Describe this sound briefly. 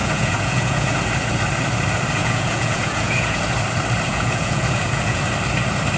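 A steady, unchanging machine hum, engine-like, with a low drone and a few faint steady tones above it.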